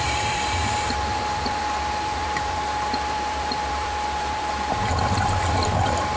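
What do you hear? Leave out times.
A scuba diver breathing through a regulator underwater.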